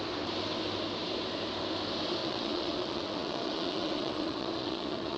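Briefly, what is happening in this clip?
Wieland FS-216 industrial wet-and-dry vacuum running steadily, its suction nozzle drawing up metal swarf and coolant from a machine tool's work area.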